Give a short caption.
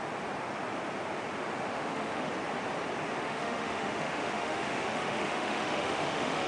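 Ocean surf breaking and washing up a sandy beach.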